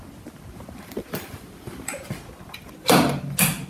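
Light clicks and knocks of hands working in a race car's cockpit before the engine is started, with two sharper clacks about half a second apart near the end.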